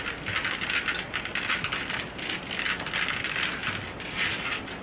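Loose grit and debris on a floor being brushed and spread by hand: a dense, crackling rustle that comes in uneven waves and dies away near the end.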